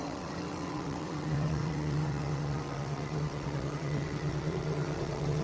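Engine of a straw-bedding machine (straw blower) running steadily as it spreads straw.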